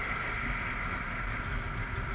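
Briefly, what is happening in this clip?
Small go-kart engine running steadily while the kart drives along, with the rumble of its tyres rolling over gravel.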